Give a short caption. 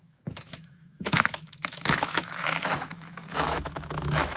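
Thawing lake ice crackling as it breaks up in spring.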